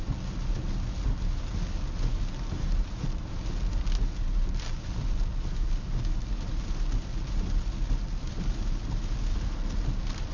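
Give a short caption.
Steady low rumble of road and tyre noise inside a Tesla's cabin on a rain-wet road.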